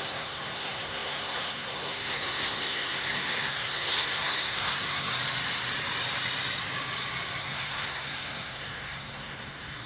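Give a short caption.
Garden hose spray nozzle hissing as water is sprayed onto vinyl siding, rinsing off a bleach-and-soap house wash.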